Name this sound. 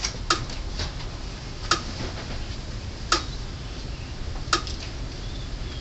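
fence energizer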